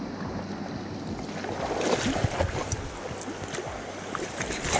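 Shallow river riffle rushing steadily, with wind rumbling on the microphone and a few light knocks and splashes.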